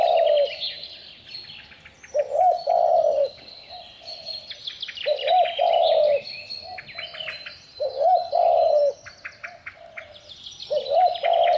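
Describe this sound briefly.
Forest birdsong.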